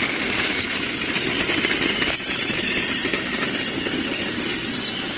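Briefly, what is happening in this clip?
Battery-powered Thomas & Friends TrackMaster toy train running on plastic track: a steady electric motor whir with its wheels rattling along the rails. It grows a little louder and softer as the train circles the layout.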